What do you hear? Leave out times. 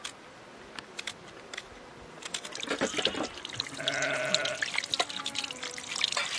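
A small knife cutting through an onion in a few crisp clicks.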